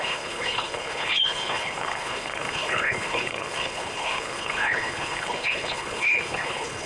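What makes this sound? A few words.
bird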